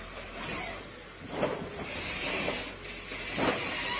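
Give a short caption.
Irregular scraping, knocking and crashing of a bulldozer breaking down a mud-walled house and its boundary wall.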